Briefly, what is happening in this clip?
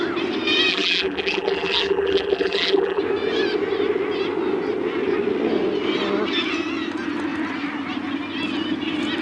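Glaucous gulls and their downy chicks calling on a seabird cliff, many short overlapping calls.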